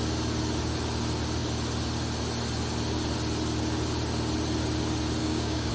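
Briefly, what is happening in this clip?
Zlín 42 light aircraft's piston engine and propeller running steadily at a constant pitch.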